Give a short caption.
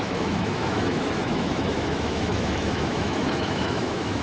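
British Rail Class 150 Sprinter diesel multiple unit running past along the platform with a steady low rumble.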